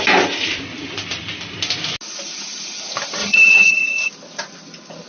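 Leafy greens (saag) being stir-fried in a metal kadai: sizzling, with a spatula scraping against the pan. The sound cuts off sharply about two seconds in. A brief steady high-pitched tone follows about a second later, then faint light ticks.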